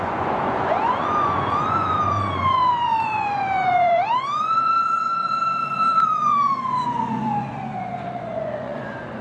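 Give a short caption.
Emergency vehicle sirens wailing in slow rising and falling sweeps.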